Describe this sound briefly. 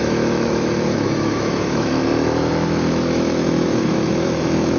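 Kawasaki KLX250S single-cylinder four-stroke engine running on the move, heard from the handlebars, its engine speed rising and falling.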